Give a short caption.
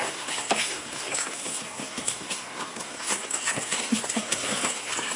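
An adult hound and a litter of puppies scampering and tussling on crinkly puppy training pads: a dense, irregular patter of claws and paws, with pad rustling and scuffling.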